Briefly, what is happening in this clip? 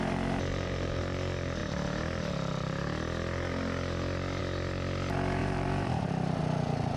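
Small single-cylinder go-kart engine running hard off-road, its pitch rising and falling as the throttle is worked, with sudden jumps in the sound where the footage is cut.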